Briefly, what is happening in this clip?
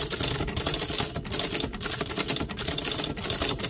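Torpedo 18B manual typewriter typed fast with its carriage off, a rapid metal clatter of typebars, broken by a few short pauses. With no platen or paper behind it, each type slug smacks straight into the metal type guide.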